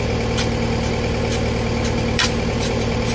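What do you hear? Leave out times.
An engine idling steadily, with a few sharp knocks now and then.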